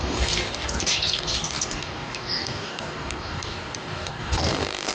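Hands working small dough balls in a shallow stainless-steel basin of water: faint wet dabbing with light scattered ticks. About four and a half seconds in there is a brief, louder rushing noise.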